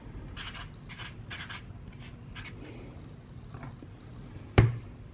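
Felt-tip marker writing on cardboard: a run of short scratching strokes, followed about four and a half seconds in by a single sharp knock.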